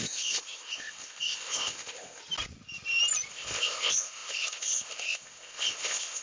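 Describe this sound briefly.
A metal wheeled plate seeder rattling and clicking irregularly as it is pushed over rough, stony tilled soil, its chain drive and seed plate turning, with footsteps on the dirt.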